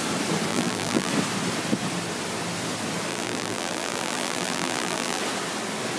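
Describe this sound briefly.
Steady rush of a boat's churning wake and open-sea water, with wind buffeting the microphone and a low engine drone underneath as the boat runs.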